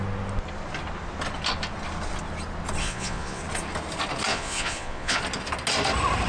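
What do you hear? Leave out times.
Sharp metal clinks and knocks from a padlock and steel hinge on a folding angle-iron wheel chock.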